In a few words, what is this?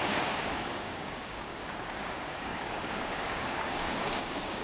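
ocean waves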